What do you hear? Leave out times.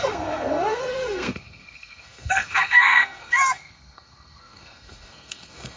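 Animal calls: a wavering, drawn-out call.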